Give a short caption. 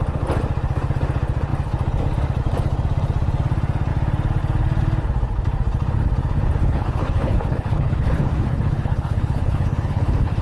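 Motorcycle engine running steadily while riding, a dense low rumble with an even pulsing throughout, with a few faint clicks and rattles.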